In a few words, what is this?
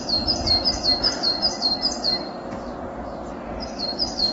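bird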